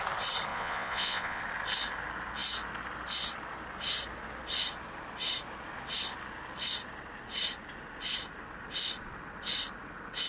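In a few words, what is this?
ticking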